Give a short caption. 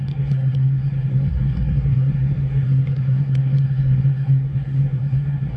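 HÉV electric suburban train running at speed, heard from the driver's cab: a steady, loud low drone of the motors and running gear, with scattered light clicks.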